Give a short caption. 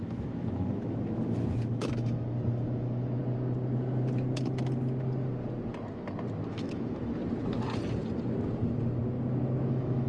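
Toyota car's engine and tyre noise heard from inside the cabin while driving.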